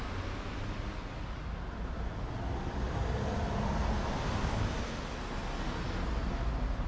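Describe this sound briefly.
Steady outdoor ambient noise with a heavy low rumble.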